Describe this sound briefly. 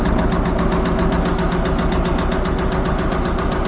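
Small Lamborghini R230 tractor's diesel engine running steadily as the tractor moves off at low speed.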